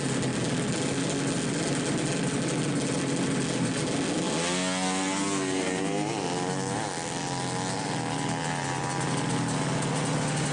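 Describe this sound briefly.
Several tuned drag-race motorcycle engines running together, among them a purple two-stroke Kawasaki Ninja in tune-up spec.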